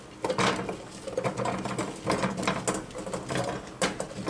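Diced raw potatoes tumbling from a glass bowl into a dry stainless-steel pot: a rapid run of knocks and clatters, with sharper strikes about half a second in and near the end.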